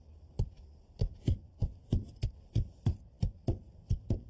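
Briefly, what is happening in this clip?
Steel hand tamper pounding down a freshly spread layer of 3/4-inch stone and stone dust, compacting the fire-pit base.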